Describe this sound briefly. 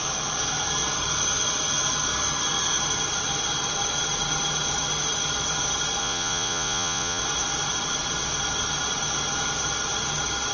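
Santoker Q5 coffee roaster running during a roast: a steady whir from its fan and motor with a high, even whine, unchanging throughout.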